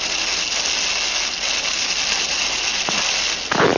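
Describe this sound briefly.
Snow crunching and crackling in irregular bursts as a toy train ploughs through deep drifts.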